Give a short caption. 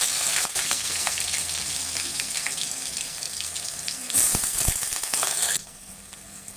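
Diced potatoes sizzling in hot oil with cumin seeds in a steel kadai.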